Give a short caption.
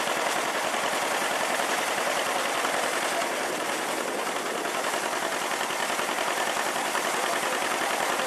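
1924 Wood Brothers grain thresher running and threshing grain bundles as they are fed in: a loud, steady, rapid clatter that does not let up.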